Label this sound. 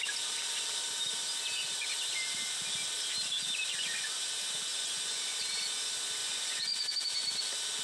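bird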